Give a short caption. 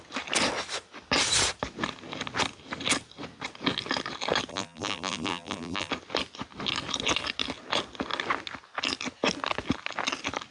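Chewing of soft red velvet cake with cream filling: many quick mouth clicks and smacks.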